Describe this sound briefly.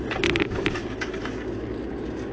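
A vehicle drives along a forest road with steady engine and road noise.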